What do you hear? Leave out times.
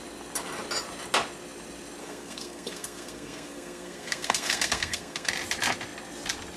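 Water at a rolling boil in a stainless steel pot with a thermostat housing submerged in it, heating the thermostat so it opens. Sharp metal clinks of a fork against the pot and the thermostat cut through.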